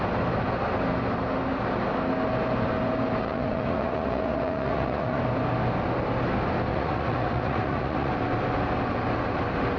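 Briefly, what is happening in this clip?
Dark-ambient noise drone: a loud, steady, dense wall of rumbling noise, heaviest in the low end, with faint held tones fading in and out above it.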